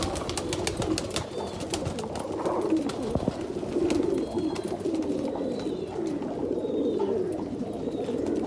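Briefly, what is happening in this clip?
A caged flock of Lahore pigeons cooing together in a continuous low, overlapping murmur. A few sharp knocks stand out.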